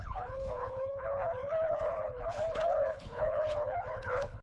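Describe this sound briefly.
A pack of beagles baying and howling without a break, running a rabbit's scent trail.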